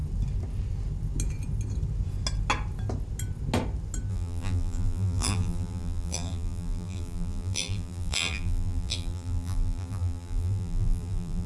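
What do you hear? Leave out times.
Forks and spoons clinking now and then against plates and bowls during a meal, a dozen or so scattered light clicks.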